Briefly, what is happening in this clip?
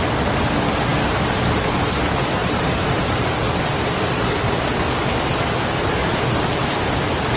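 Steady, even downpour of monsoon thunderstorm rain.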